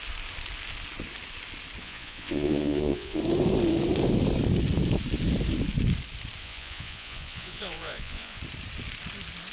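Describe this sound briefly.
Bicycles rolling along a gravel rail trail: a steady hiss of tyres on grit and wind on the microphone of a moving camera.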